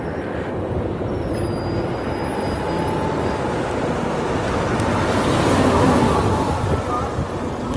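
Road vehicle noise, steady with a swell partway through, then the low engine rumble of a car coming up to the crossing near the end.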